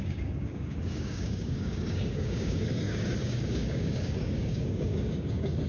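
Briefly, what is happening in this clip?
Freight train's cars rolling past close by.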